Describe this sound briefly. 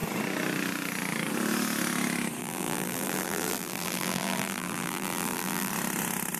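Several dirt-track racing karts' small engines running hard as the karts pass close by at speed, loud and continuous.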